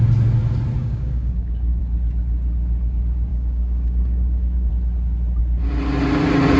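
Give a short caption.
A boat's diesel engines give a low, steady rumble, heard from on board. The sound changes abruptly a few times.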